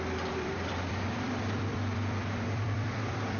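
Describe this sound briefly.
Heavy diesel engines of Caterpillar crawler excavators and ten-wheel dump trucks running at an earthmoving job, the engine note stepping up and down in pitch as the excavators dig and swing loads of soil.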